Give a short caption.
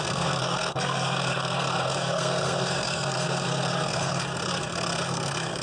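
Scroll saw running steadily, its reciprocating blade cutting intricate fretwork in a thin wooden board.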